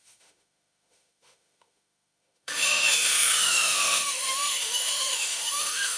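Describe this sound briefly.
Angle grinder fitted with a wood-cutting saw disc, mounted as a homemade miter saw, cutting through a thin wooden strip at 45°.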